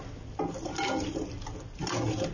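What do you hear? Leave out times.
Thick ground-sesame bread dough being stirred in a bowl with a utensil: soft, irregular scrapes and taps against the bowl.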